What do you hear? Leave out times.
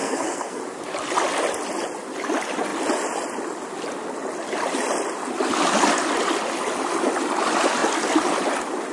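Continuous rushing noise like running water, swelling and easing irregularly.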